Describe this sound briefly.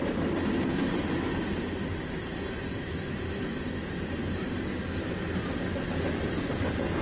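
Norfolk Southern freight train's cars rolling past on the rails.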